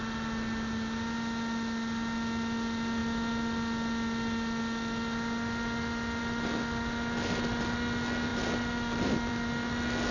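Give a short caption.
Steady high whine of a small remote-controlled aircraft's electric motor, picked up by the camera riding on board.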